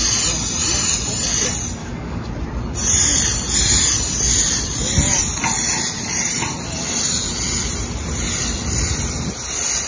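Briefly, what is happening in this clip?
Cav-Grip spray adhesive hissing steadily out of a spray wand fed from a pressurized cylinder.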